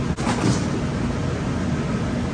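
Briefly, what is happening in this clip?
Cardboard shipping crate and plastic packaging being handled: scattered knocks, scrapes and rustles.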